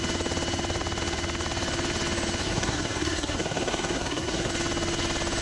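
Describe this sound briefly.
Ultrasport 496 ultralight helicopter running at flight power, engine and main rotor making a steady drone with a rapid low beat, as it lifts off and holds a low hover.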